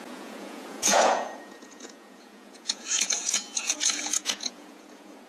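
A single shot from a .177 sub-12 Air Arms S510 Ultimate Sporter PCP air rifle about half a second in: a sharp crack with a short tail. About two seconds later, a quick run of clicks and rattles lasting under two seconds.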